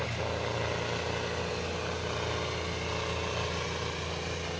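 Tractor diesel engines, a John Deere and another tractor, running steadily under heavy load as they pull against each other in a tug-of-war.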